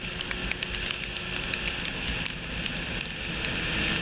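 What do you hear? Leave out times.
Motorcycle riding at speed in the rain: a steady rush of wind and engine noise, with raindrops ticking sharply and irregularly against the camera.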